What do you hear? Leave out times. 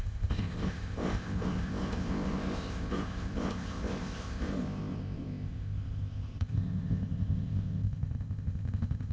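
Can-Am Renegade 1000 XXC quad's V-twin engine idling and being revved repeatedly.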